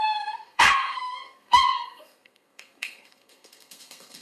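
Toy Fox Terrier crying in its 'singing' way: three drawn-out, high-pitched yelping cries in the first two seconds. Faint tapping follows.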